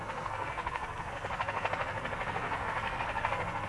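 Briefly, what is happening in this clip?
Mi-8 helicopter's twin turbines and rotor running steadily while it hovers just above the ice.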